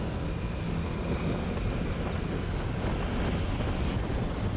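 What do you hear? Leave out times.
Motor scooter riding along, its engine running under a steady rush of wind over a helmet-mounted microphone.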